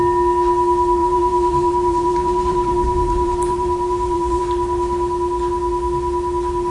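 Hand-held singing bowl ringing after a single mallet strike: a low tone and a higher one held steady, fading slowly with a slight waver.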